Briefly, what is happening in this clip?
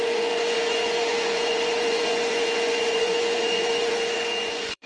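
Long-reach 'giraffe' drywall sander sanding plaster, with its dust-extraction vacuum running: a loud, steady whine under higher motor tones that waver in pitch.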